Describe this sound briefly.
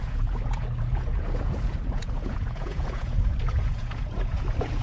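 Steady low rumble of wind and water around a small boat on a river, with a few faint clicks and light splashes.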